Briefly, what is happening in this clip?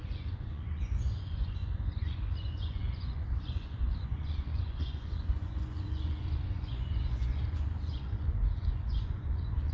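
Small birds chirping repeatedly in short calls throughout, over a steady low rumble.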